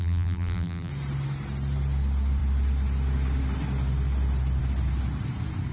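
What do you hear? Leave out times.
C-130 Hercules four-engine turboprop transport on the runway, its engines and propellers making a loud, steady drone with a low hum underneath.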